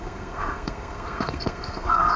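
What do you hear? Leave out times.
Crows cawing.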